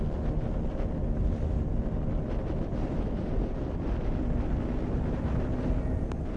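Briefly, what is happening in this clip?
Motorcycle engine running steadily while under way, with a steady hum that drifts slightly in pitch, under heavy wind rush on the microphone.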